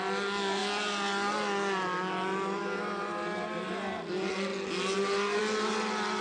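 Small speedway race cars' engines running hard, revving and easing off through the corners so their pitch rises and falls, with more than one engine heard at once. There is a brief dip about four seconds in before they rev up again.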